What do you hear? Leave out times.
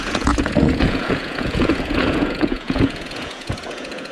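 Calibre Sentry mountain bike descending a rough downhill trail: the frame and tyres rattle and knock over the ground, and the rear hub ratchets while coasting.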